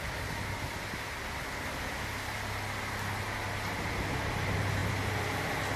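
Heavy rain pouring in a steady hiss. A tractor pulling a trolley passes below: its engine's low hum comes in about two seconds in and grows louder toward the end.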